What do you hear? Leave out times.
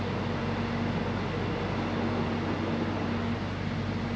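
Steady hum and rumble of a moving electric train, heard from inside the carriage.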